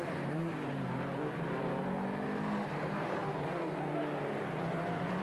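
Several folkrace cars' engines revving hard as they race past close by, a Saab among them, the engine notes rising and falling with throttle and gear changes and overlapping one another.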